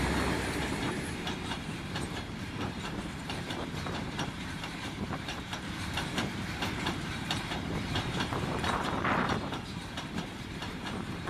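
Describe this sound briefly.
A pair of MÁV M62 "Szergej" diesel locomotives.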